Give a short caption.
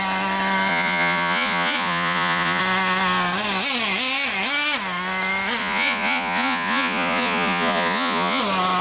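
Traxxas Jato nitro RC truck's small two-stroke glow engine running at high revs.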